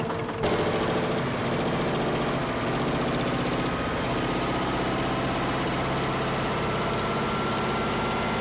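Fishing boat's inboard engine running during a pre-departure engine check. It gets louder about half a second in, then runs steadily.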